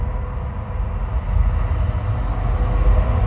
bridge over Frankenschnellweg, Nürnberg/Muggenhof
Nuremberg, Germany